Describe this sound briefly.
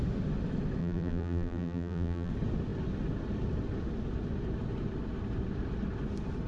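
ER2R electric multiple unit slowing into a platform stop: a steady rumble of wheels and running gear, heard through an open window, easing off as it brakes.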